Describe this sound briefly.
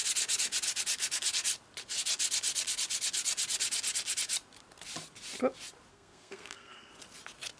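Hand sanding a doll's head thickly coated with filler, using a small piece of sandpaper: quick, scratchy back-and-forth rubbing strokes.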